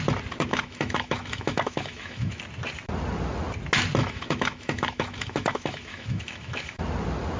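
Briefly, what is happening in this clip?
A car tyre rolling over and crushing toothpaste tubes: a clatter of sharp cracks and snaps over a low steady hum.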